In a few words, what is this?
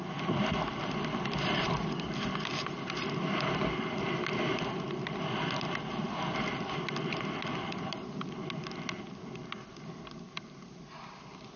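skis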